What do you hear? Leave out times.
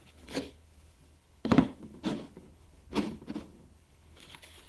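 A gold Contax T2 compact film camera and its box being handled on a desk.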